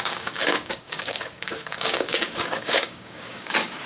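Quick paper-and-card crinkling and rustling as 1988 Topps football trading cards and their wax-paper pack wrappers are handled and sorted onto stacks. The rustles come thick and fast for about three seconds, then thin out to a few.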